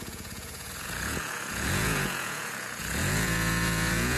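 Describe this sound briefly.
LEGO vacuum engine, a piston engine driven by a vacuum cleaner's suction, revving at full throttle.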